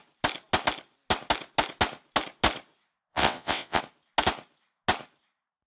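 Semi-automatic pistols fired rapidly by two shooters at once: about fifteen sharp shots in two quick strings, the last about five seconds in.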